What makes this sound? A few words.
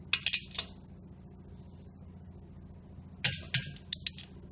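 socket wrench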